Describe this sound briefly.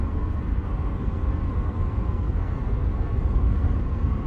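Jet airliner engines running at a distance: a steady low rumble with a faint, even whine over it, holding level throughout without rising or falling.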